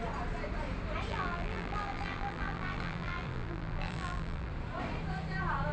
Tangwei St., Jiaoxi Township - Corner
Traffic Sound, In front of the restaurant
Sony PCM D50+ Soundman OKM II